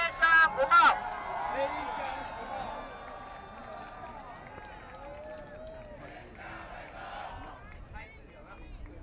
National Chiang Kai-shek Memorial Hall - Protest event
Protesters gathered in front of the ladder, Collective shouting and singing, Binaural recordings, Sony PCM D50 + Soundman OKM II
Zhongzheng District, 林森南路地下道